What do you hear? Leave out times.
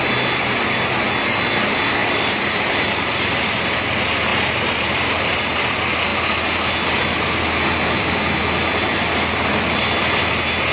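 Snack-food extrusion line running: a steady, loud machine drone of motors and fans, with a low hum under it and a thin high whine.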